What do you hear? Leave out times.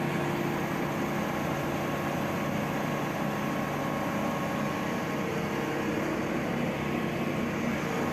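Mobile crane's diesel engine running steadily.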